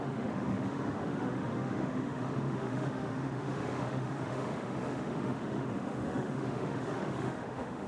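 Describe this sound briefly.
R142 subway train pulling out of the station and running along the platform track, its motors and wheels on the rails loud and steady.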